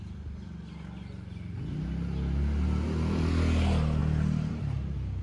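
A motor vehicle drives past close by. Its engine grows louder to a peak nearly four seconds in, then fades.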